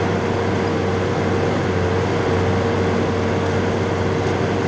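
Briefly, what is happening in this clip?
John Deere 7800 tractor's six-cylinder diesel engine running steadily, heard from inside the cab, a low drone with a constant higher tone over it.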